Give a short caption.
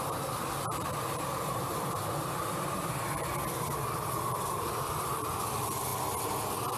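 Long-wand propane torch burning steadily, a continuous loud rush of flame, as it chars the surface of timber beams.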